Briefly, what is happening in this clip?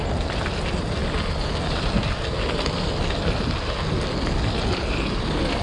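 Steady wind rumble on a chest-mounted action camera's microphone while riding a bicycle, mixed with the rolling noise of the tyres.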